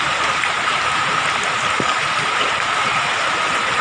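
Rain falling on shallow floodwater: a steady hiss with scattered sharp drip ticks and one lower plop about two seconds in. A faint steady high tone sits under it.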